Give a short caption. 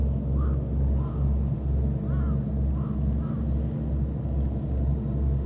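Steady low hum of an idling engine.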